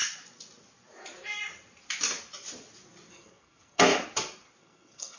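Eggs being cracked against the rim of a mixing bowl: several sharp taps and clicks, the loudest pair about three and a half seconds in.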